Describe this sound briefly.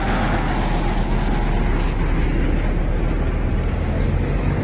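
Isuzu truck engine running close by under road traffic noise.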